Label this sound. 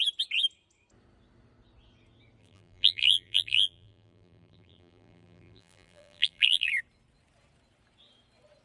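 bulbul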